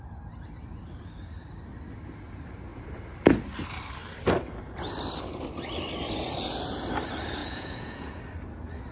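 ARRMA Mojave 4S RC truck's brushless motor whining higher as it accelerates. Then two loud thumps about a second apart as the truck comes down from a jump, followed by the motor running and tyres rolling over the ground for a few seconds before fading.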